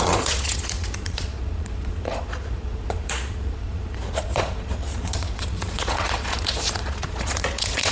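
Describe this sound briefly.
Plastic shrink-wrap being torn and crumpled off a trading card box by hand: irregular crinkles and sharp snaps.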